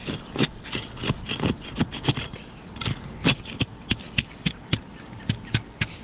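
Flat steel pry bar worked in under asphalt shingles to loosen them and break their seal strips: a steady run of sharp clicks and scrapes, about two or three a second.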